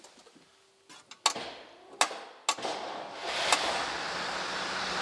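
A few sharp clicks, then the Routemaster bus's diesel engine starts about three seconds in and settles into steady running. The engine is run to build the hydraulic braking system up to pressure.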